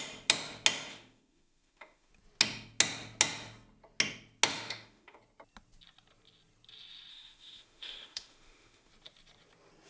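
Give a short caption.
Hammer blows on the rust-seized adjuster screw of a VW Beetle rear drum brake backing plate: sharp, ringing metal-on-metal strikes in quick runs of three.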